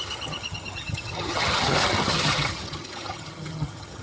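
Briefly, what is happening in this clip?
Elephant bull wallowing in a mud pool, splashing and sloshing mud and water.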